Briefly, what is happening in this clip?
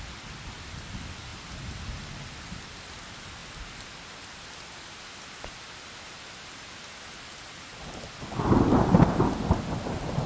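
Thunderstorm: steady rain falling.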